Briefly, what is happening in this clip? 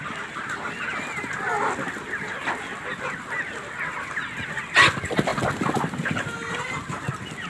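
A large flock of desi (native Indian) hens clucking and chattering continuously, many birds calling over one another.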